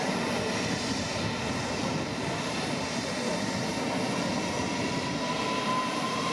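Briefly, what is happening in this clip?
Two rear-mounted turbofan engines of a Bombardier CRJ900 regional jet running at taxi power: a steady jet rush.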